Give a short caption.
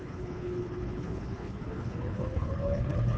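Boeing 787-9 jet engines spooling up to takeoff thrust, heard from inside the cabin.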